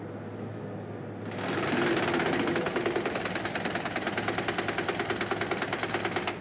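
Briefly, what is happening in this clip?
A steady machine hum with scattered metal clanks.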